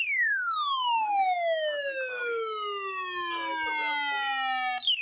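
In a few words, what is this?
weather radio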